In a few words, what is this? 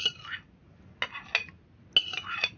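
spoon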